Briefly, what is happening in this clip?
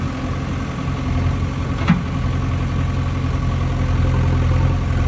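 A steady engine-like idling drone, a low even hum that holds level throughout.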